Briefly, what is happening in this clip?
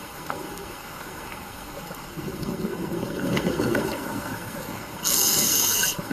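Scuba diver breathing, heard underwater through the camera housing.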